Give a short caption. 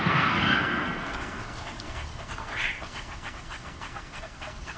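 A single turkey shotgun blast fired at a coyote.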